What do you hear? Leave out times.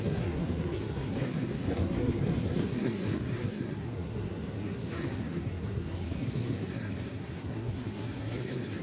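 CSX freight train's cars rolling past close by, a steady rumble of wheels on rail.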